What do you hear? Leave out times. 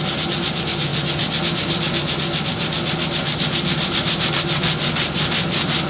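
Fingertips scrubbing a thick shampoo lather into a client's hair and scalp.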